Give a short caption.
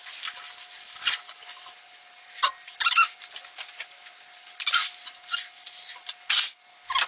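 Metal engine parts being handled and fitted.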